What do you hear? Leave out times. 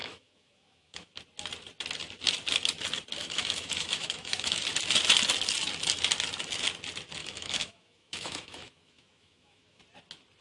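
Metal spoon scraping and clicking against a steel tumbler as thick urad dal jalebi batter is scooped out into a plastic cone. It comes in runs of rapid clicks and rasps.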